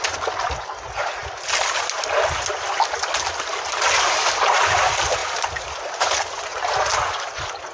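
Water sloshing and splashing against the hull of a small outrigger fishing boat, swelling and fading, with scattered small clicks and knocks.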